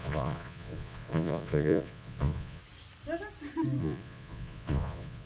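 Puris deep-frying in hot oil: a steady sizzle, with a couple of sharp knocks partway through.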